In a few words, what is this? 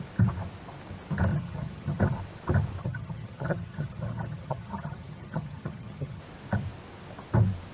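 water lapping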